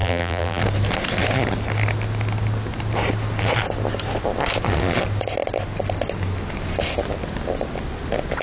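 A pet chewing and tearing at grass: irregular crisp crunches and snaps. A low steady hum underneath stops about six and a half seconds in, and a short high chirping call comes near the end.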